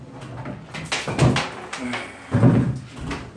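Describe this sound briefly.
Wooden kitchen cabinet being lowered by hand from an overhead ledge: a run of wooden knocks, scrapes and thumps.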